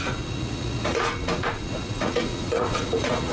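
Light, irregular metal clicks and ticks, about a dozen, from a screwdriver and pliers working against a thin sheet-steel panel as it is levered and bent in by hand.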